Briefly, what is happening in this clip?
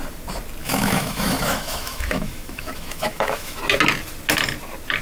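Kitchen knife scraping and cutting into a paper bowl.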